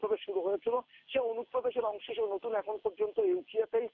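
Speech only: one continuous stretch of talk, thin and narrow-band as over a telephone line.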